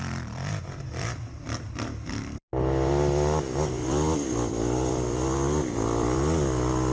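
Quad bike (ATV) engine running with changing throttle. After a sudden cut about two and a half seconds in, a louder engine note runs steadily with short blips of throttle.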